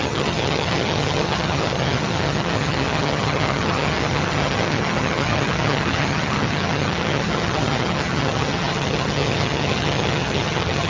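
Muddy floodwater rushing and pouring over a low concrete spillway, a steady even roar of flowing water.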